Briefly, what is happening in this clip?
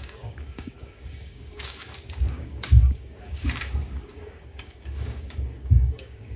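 Small clicks, taps and papery rustles of cookie cutters and dough being handled on baking parchment on a kitchen worktop, with a few soft low thuds.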